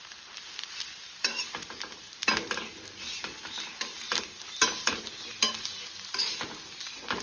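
Flat metal spatula scraping and tossing a dry, flaky mixture around a metal pan, in irregular strokes about one or two a second, over a steady frying hiss.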